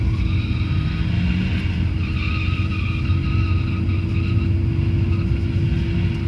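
BMW E36 2.5i's straight-six engine held at fairly steady high revs with tyres skidding as the car drifts sideways, heard from inside another car.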